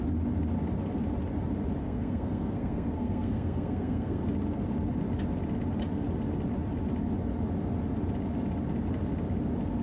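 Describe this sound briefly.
Running noise of an ICE 3 high-speed electric train heard from the front passenger seats.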